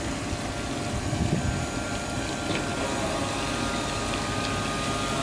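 Steady hiss and splash of coolant water spraying off a marble block during robotic CNC carving, with a faint steady machine whine underneath.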